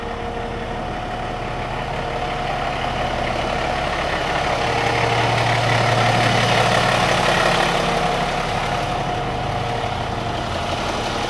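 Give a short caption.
Refuse truck's engine running, heard from inside the cab as a steady low hum.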